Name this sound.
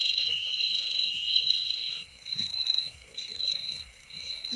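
night chorus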